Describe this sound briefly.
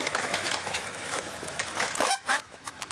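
Skateboard wheels rolling on concrete with small clicks.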